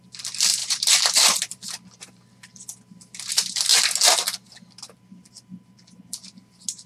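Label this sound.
foil wrapper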